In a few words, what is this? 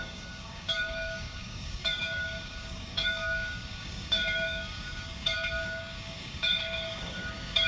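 bell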